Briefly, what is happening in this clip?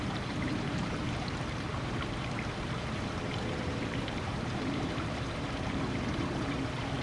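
Garden koi-pond waterfall splashing and trickling into the pond, a steady, even rush of water.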